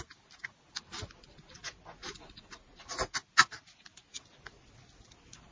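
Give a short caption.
Close-up slurping and chewing of instant noodles: many short, wet mouth clicks and smacks, coming in clusters.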